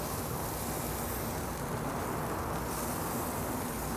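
Pork sausage links sizzling over hot charcoal on a grill grate: a faint, steady hiss.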